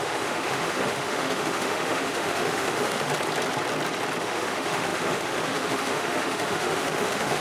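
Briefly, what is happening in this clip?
Heavy rain drumming steadily on the roof of a car, heard from inside the cabin.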